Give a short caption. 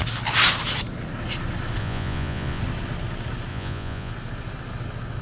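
Car running at low speed, heard from inside the cabin as a steady low engine and road hum.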